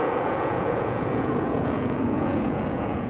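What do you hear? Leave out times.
Fighter jet flying a display pass: loud, steady jet engine noise.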